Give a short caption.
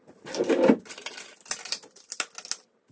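Small toiletries and containers handled and set down on a bathroom counter and in a drawer: irregular clicks, knocks and rustles.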